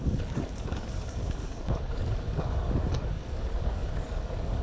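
Wind buffeting the microphone as a low, steady rumble while riding a bicycle, with faint knocks from the ride.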